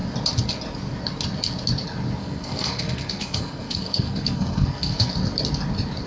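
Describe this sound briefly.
Computer keyboard typing: irregular clusters of short keystroke clicks with brief pauses between them.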